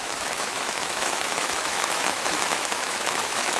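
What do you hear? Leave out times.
Heavy thunderstorm downpour.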